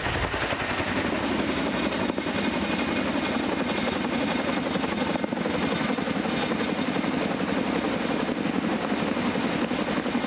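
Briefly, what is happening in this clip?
Boeing CH-47 Chinook tandem-rotor helicopter hovering with an external sling load: steady rotor noise and the whine of its twin turboshaft engines, with a thin high-pitched whine on top.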